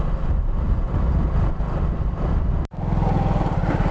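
Engine of a moving road vehicle running steadily, with road noise. The sound drops out for an instant near three seconds in, then the hum resumes a little louder.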